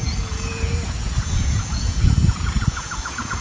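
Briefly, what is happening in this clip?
Outdoor ambience: wind rumbling and buffeting on the microphone.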